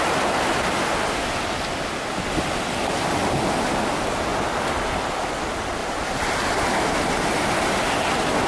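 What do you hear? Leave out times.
Sea surf washing with wind on the microphone, swelling and easing in slow waves.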